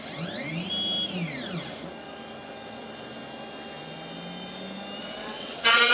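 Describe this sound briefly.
3040 CNC router motors starting a job.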